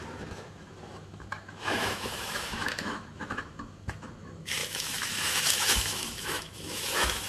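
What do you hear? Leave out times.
Bubble wrap around a packaged electric mosquito racket crinkling and rustling as it is handled and slid out of a cardboard box, with cardboard scraping.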